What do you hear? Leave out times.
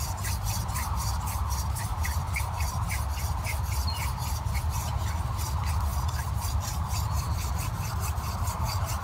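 Hand-drill friction fire: a wooden spindle twirled back and forth between the palms, its tip grinding into a wooden hearth board with a steady, rhythmic rasping as the hands rub along the spindle.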